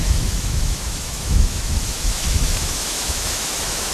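Low, uneven rumble of wind buffeting the microphone, with a stronger gust about one and a half seconds in.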